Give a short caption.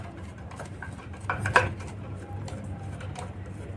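Small scattered clicks and taps of screws, washers and a screwdriver as a ceiling fan blade is screwed onto its bracket by hand, with a few louder knocks spread through.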